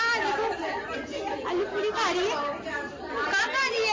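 Only speech: people chattering and talking over one another.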